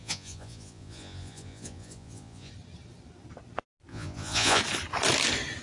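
A few faint clicks of Lego pieces being handled. After a short break in the sound, paper rustles and crinkles in two swells as a handwritten notebook is handled.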